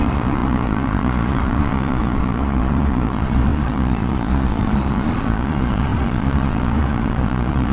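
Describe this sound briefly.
Small birds chirping and twittering over a steady low rumble of city traffic.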